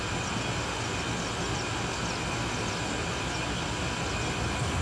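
Steady outdoor background noise: a low, even rumble with a few faint high chirps.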